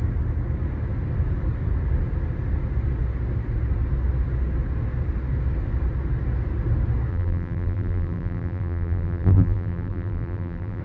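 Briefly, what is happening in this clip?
Car driving, heard from inside the cabin: a steady low rumble of engine and tyre noise.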